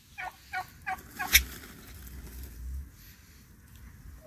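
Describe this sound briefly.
Chickens calling.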